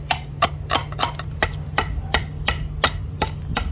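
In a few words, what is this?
machete chopping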